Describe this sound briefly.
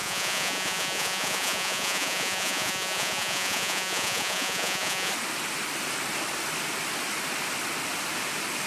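Steady rush of a river running past the campsite, an even noisy wash of water.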